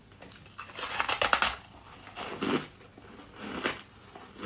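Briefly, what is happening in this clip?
Close-up biting and chewing of crunchy buckwheat chunks: an irregular run of crisp crunches, with several louder bites among them.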